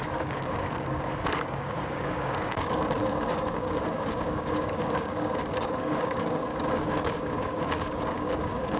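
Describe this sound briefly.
Continuous riding noise picked up by a camera clamped to a bicycle.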